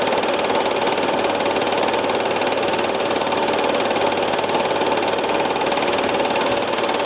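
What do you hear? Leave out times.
Steady mechanical running noise with a constant hum, unchanging throughout.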